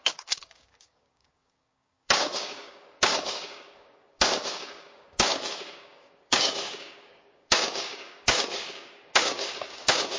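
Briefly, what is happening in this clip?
CZ Tactical Sport Orange pistol firing a practical-shooting stage.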